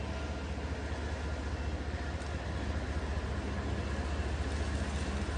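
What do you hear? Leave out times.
Several BNSF diesel locomotives on a freight train passing close by: a steady deep engine rumble that grows slightly louder.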